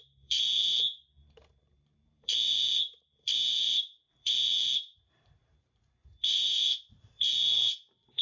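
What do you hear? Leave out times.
Fire alarm horn strobes, a System Sensor SpectrAlert Advance P2R and a Wheelock AS, sounding loud, high-pitched blasts in the temporal-three pattern: three blasts, a pause.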